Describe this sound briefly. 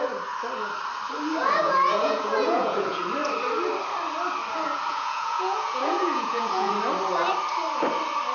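Indistinct chatter of adults and small children talking in a room, no clear words, over a steady hum.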